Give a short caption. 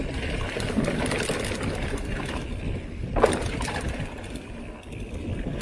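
Trail noise of a mountain bike ridden over dirt singletrack: wind rumbling on the microphone.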